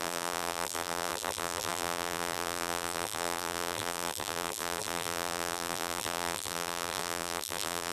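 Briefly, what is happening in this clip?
Wood fire crackling in a small Bushbox LF wood stove: irregular sharp pops over a steady soft hiss.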